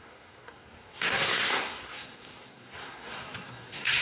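A short burst of rapid fire from an airsoft gun on full auto, starting suddenly about a second in and lasting under a second before trailing off. A few fainter knocks follow.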